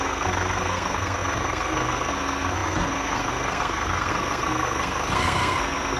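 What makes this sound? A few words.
tractor engine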